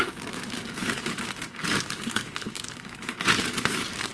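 Clear plastic bag crinkling and rustling as a boxed action figure is worked out of it, an uneven run of sharp crackles.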